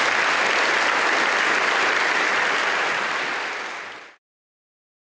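Audience applauding steadily, cut off abruptly about four seconds in.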